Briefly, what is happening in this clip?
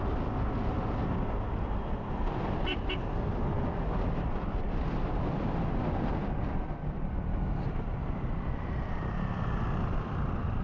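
Motorcycle on the move: steady engine and road noise.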